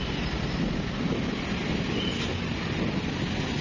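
Road traffic at a busy junction: a steady, heavy rumble of engines and tyres from a truck and many motorcycles passing close by.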